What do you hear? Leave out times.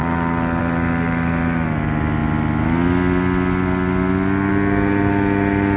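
Light aircraft's engine droning steadily, heard from on board.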